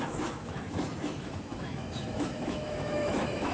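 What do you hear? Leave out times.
London Underground Northern line tube train running along the platform, with the wheels clattering over the rails and squealing, over a low rumble and held whining tones.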